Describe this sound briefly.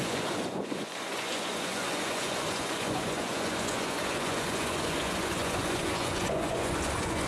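Steady rushing noise of strong wind outdoors.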